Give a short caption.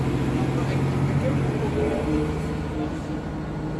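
City transit bus heard from inside the cabin.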